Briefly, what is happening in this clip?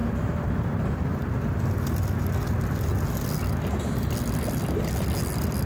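Steady low rumbling outdoor background noise.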